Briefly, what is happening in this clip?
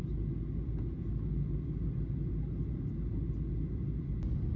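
Jet airliner cabin noise during the descent to landing.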